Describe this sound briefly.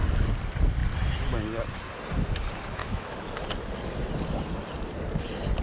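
Wind buffeting the microphone over the wash of surf against a rock ledge.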